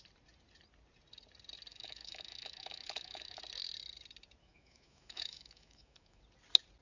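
Baitcasting reel on a fishing rod clicking rapidly for about three seconds as it is worked by hand, then one sharp click near the end.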